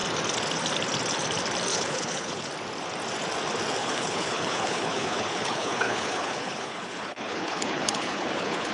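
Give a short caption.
River water flowing steadily, an even rushing noise.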